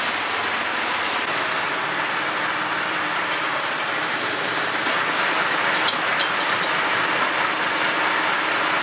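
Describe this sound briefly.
Large horizontal disc sander running, with a wooden drum ring pressed onto the spinning abrasive disc to flatten its edge.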